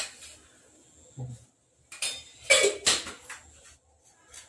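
Steel canister and spoon clinking as tea is spooned into a pot of milk: a few sharp metallic clinks, the loudest about two to three seconds in.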